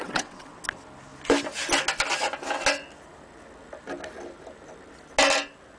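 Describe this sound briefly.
An old wooden gramophone cabinet being handled: irregular clusters of clicks, knocks and rattles as its wooden case and metal fittings are moved and touched, with short quieter gaps between.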